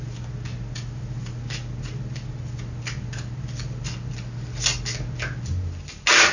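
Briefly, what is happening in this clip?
Tarot cards being shuffled by hand: a run of light flicks and taps of the cards.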